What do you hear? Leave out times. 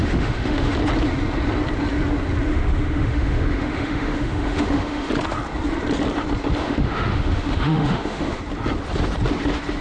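Mountain bike rolling fast downhill over rough singletrack: a steady rumble with constant rattling and knocks, and a steady humming tone.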